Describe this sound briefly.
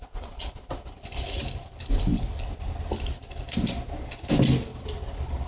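A three-month-old kitten pawing and scratching at a plastic trash-can liner: scattered rustles and scratches.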